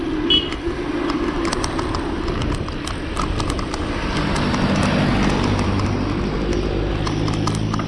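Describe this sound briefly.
Road traffic.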